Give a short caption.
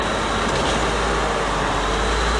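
Diesel heavy equipment running.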